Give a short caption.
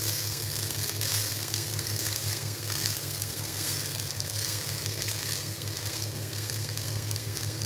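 Cooked rice with butter and green chillies sizzling as it is stir-fried in a nonstick pan, with the silicone spatula scraping and turning it through. A steady low hum sits underneath.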